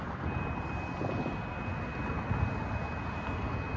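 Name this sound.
crossing bell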